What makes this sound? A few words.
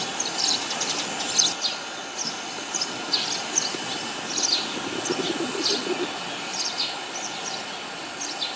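birds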